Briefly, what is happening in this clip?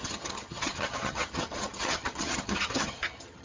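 Paper-faced fibreglass insulation batts being pulled out of a wall cavity. The kraft facing crinkles and tears in a dense, continuous run of rustles and crackles.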